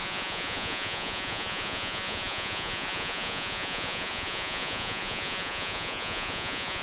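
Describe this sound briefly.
Loud, steady white-noise static hiss with no other sound: no taps, clicks or dough handling can be heard under it.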